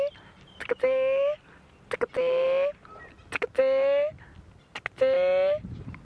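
Mongoose alarm calls: a short, slightly rising, whistle-like call repeated about five times, roughly every second and a half, each led by a couple of sharp clicks. It is the warning a mongoose gives other members of its group when an eagle or other predator comes for them.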